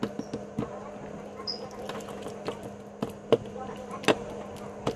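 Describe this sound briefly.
Hands handling and seasoning raw steaks on a plate: scattered small taps and clicks.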